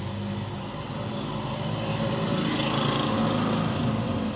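A small engine running steadily, growing louder about halfway through and easing off again near the end.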